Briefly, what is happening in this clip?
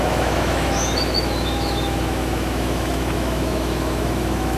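Hörmann HLS 273 pneumatic high-power siren sounding the 'warning of the population' signal, a tone that slowly rises and falls again and again. It sits over a louder steady, low machinery drone, with a few faint bird chirps.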